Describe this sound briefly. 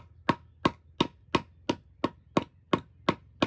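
Batoning a Spyderco HIC ceramic knife blade into wood.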